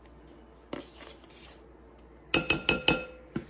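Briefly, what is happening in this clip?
Metal measuring spoon clinking against the rim of a glass mixing bowl while cornstarch is spooned in.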